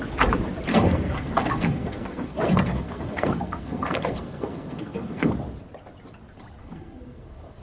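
Sea water lapping and splashing against a small boat's hull in irregular surges, falling away to a faint wash about five and a half seconds in.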